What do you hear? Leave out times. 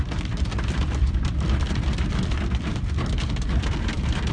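Hail and heavy rain pelting a car's roof and windshield, heard from inside the cabin: a loud, steady, dense clatter of many small hits over a low rumble from the moving car.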